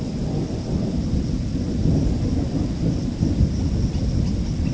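Thunder rumbling low and continuously from a nearby thunderstorm, with no sharp crack.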